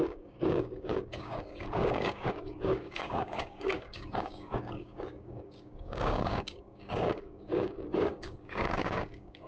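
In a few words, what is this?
ice chewing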